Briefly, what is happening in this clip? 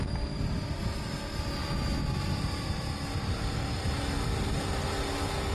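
Electric RC scale helicopter, Align T-Rex 500 Pro mechanics in an MD500E body, in flight: a steady high whine over the whir of the rotor blades.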